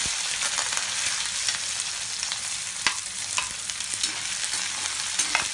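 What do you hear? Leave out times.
Chopped red onions and curry leaves frying in hot oil in an iron kadai: a steady, high sizzle that eases slightly. A slotted metal spatula stirs them, clicking and scraping against the pan a few times.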